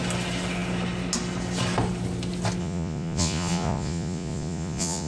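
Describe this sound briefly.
Spatula and fork stirring and tossing pancit noodles in a wok: scattered soft clicks and scrapes of the utensils against the pan, over a steady low hum.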